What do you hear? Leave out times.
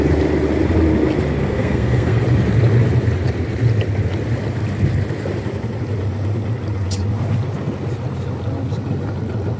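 A speedboat's 75-horsepower outboard motor running steadily under way, a low even drone.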